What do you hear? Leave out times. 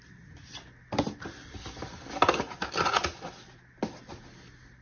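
Handling noise from a cardboard sunglasses box and a paper card: scraping and rustling in two stretches.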